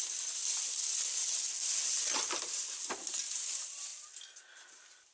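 Dry hay crackling and rustling as it is handled and pushed about in a wire rabbit cage, with a few sharp knocks about two to three seconds in. The rustling dies away in the last couple of seconds.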